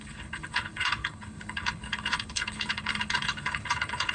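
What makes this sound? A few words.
drain plug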